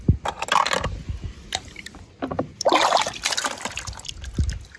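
Water sloshing and splashing in two short bursts, about half a second in and again around two and a half seconds in, as wet die-cast toy cars are handled in and out of water, with a sharp click in between.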